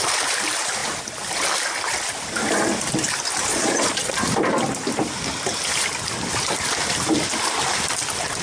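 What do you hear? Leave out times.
Shallow water splashing and sloshing irregularly around hands and a rope at the bow of a metal boat, mixed with rustling handling noises of the rope and clothing.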